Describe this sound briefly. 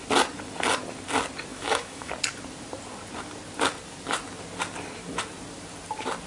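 A person chewing a mouthful of crunchy raw bitter gourd close to the microphone.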